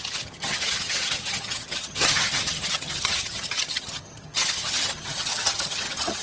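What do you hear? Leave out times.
Aluminium foil crinkling and crumpling as hands fold and crimp it into a sealed packet around a fish, in irregular rustling bursts with brief pauses.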